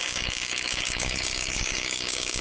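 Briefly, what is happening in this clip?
Neiko 10880A 20-volt cordless 3/8-inch-drive impact wrench hammering steadily and rapidly on a lug nut torqued to 130 ft-lb, driving a chrome socket straight on the anvil as it works to break the nut loose.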